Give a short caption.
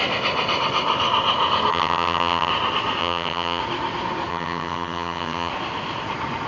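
Model steam locomotive and its freight cars running past on layout track, with a fast, even pulsing.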